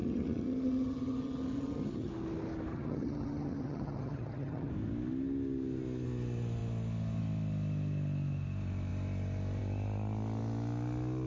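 Husqvarna FS450 supermoto's single-cylinder four-stroke engine under way on track: held at steady revs, shut off about two seconds in, then dipping and picking back up around five seconds in and pulling at steadier, lower revs, with a slight rise near the end.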